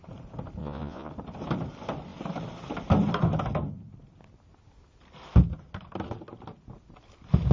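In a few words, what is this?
handling noise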